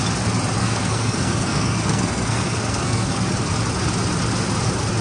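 A combine harvester's engine running steadily under load, with a constant low hum and an even wash of machine noise over it.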